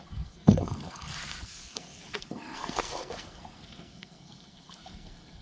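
A single hard knock on the kayak's hull about a second in, then splashing and rustling as a freshly caught bass is brought to the kayak.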